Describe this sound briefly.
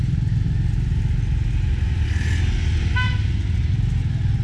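Tuk-tuk ride through city traffic: the tuk-tuk's engine and road noise make a steady rumble, with other motorbikes passing.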